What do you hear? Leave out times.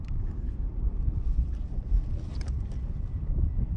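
Wind buffeting the microphone in a steady low rumble, with a few short clicks and rattles from a metal clip stringer of porgy being handled.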